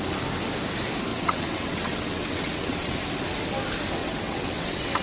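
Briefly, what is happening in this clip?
Steady high-pitched insect chorus, typical of summer cicadas.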